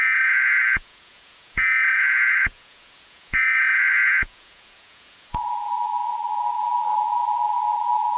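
Emergency Alert System SAME header: three short bursts of warbling data tones. About five and a half seconds in, the steady two-tone EAS attention signal (853 and 960 Hz together) begins and is held.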